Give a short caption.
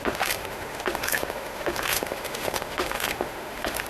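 Eurasian blackbird bathing in a shallow birdbath: a long run of quick, irregular splashes as it flicks water with its wings and body.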